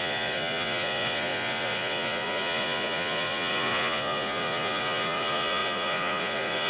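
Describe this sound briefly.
AC TIG welding arc on a cast aluminum oil pan: a steady, hissing electric buzz.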